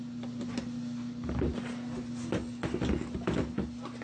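Sharp metallic clinks and knocks of bolt hardware and a wrench against a steel platform frame as a bolt and lock nut are fitted, coming in a quick cluster in the second half, over a steady low hum.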